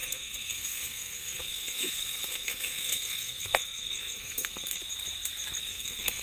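Night insect chorus: a steady high trill with a higher, rapidly pulsing chirp over it. Scattered light clicks and rustles from grass and dead birds being handled.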